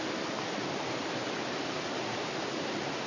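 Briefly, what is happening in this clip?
A small stream cascading over rocks, the water rushing with a steady, unbroken sound.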